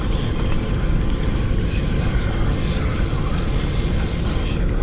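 A steady, noisy low rumble with no clear pitch.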